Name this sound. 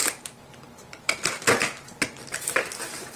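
box cutter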